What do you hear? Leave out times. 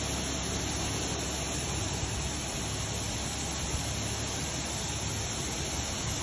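Loaded belt conveyor running: a steady mechanical rumble and hiss from the belt and rollers carrying beans.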